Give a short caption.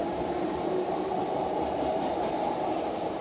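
MTR Disneyland Resort Line M-train running past at close range and pulling away: steady wheel-on-rail noise and motor hum.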